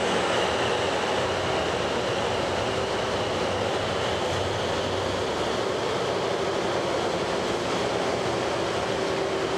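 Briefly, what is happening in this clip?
Diesel engines and roof radiator fans of a six-car KiHa 181 series diesel express idling steadily.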